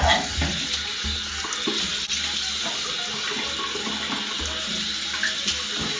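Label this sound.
faucet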